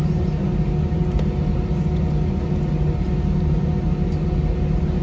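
Airbus A320-200's jet engines at taxi power, heard from inside the cabin: a steady low rumble with a steady hum over it.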